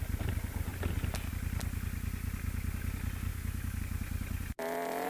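Moto Guzzi Stelvio NTX's 1151 cc transverse V-twin running at low revs, with a few sharp clicks; the engine is switched off and cuts out suddenly about four seconds in.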